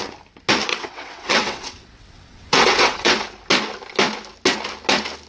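Hatchet chopping repeatedly into a bag of Goldfish crackers on a concrete floor, each blow a sharp strike with a crunch of crackers and bag. There are a few quick blows, a pause of about a second, then steady blows about two a second.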